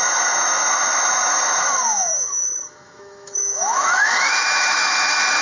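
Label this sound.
CNC spindle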